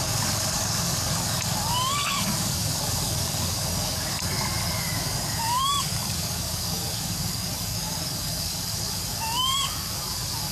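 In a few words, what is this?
monkey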